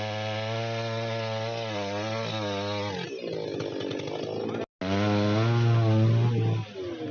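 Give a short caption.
Chainsaw engine running hard, its pitch wavering up and down, as in cutting wood.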